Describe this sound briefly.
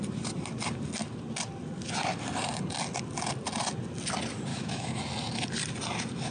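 A fixed-blade knife shaving thin curls off a pale softwood stick to make a feather stick: a run of short, crisp scrapes, one stroke after another.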